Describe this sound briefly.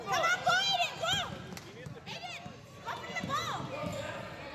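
A basketball dribbled and bouncing on a hardwood gym floor, with voices calling out across the echoing gym.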